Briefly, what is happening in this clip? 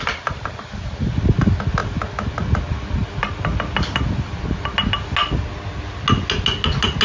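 Small hand chisel cutting and scraping into a hardwood carving: a quick, uneven run of short sharp clicks and scrapes, some with a faint ring.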